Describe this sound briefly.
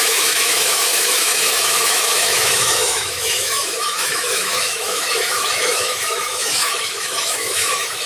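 Chopped onions sizzling in hot oil in a pressure cooker, stirred with a wooden spatula.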